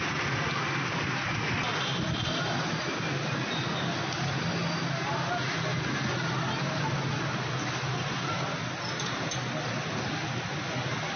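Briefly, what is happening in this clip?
Steady street traffic noise at a road-rail level crossing, with people's voices in the background and a few short tones that may be vehicle horns.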